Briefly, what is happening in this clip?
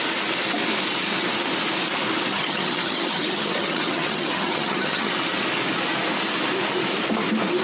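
Paneer cubes sizzling as they shallow-fry in oil and butter in a frying pan: a steady sizzle that eases a little over time.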